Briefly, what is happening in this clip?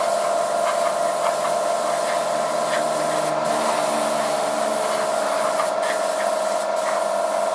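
Air spray gun hissing as it sprays primer onto a bare motorcycle frame, over a steady whine.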